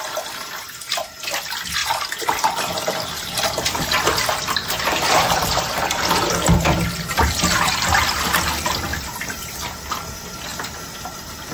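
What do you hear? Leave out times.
Water running from a kitchen tap into a sink in uneven spells, louder and quieter by turns, with a few sharp knocks.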